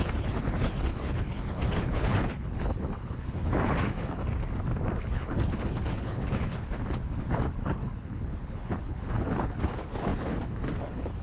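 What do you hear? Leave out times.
Loud wind buffeting the action camera's microphone as the bike rolls along, a constant low rumble that swells and fades in gusts.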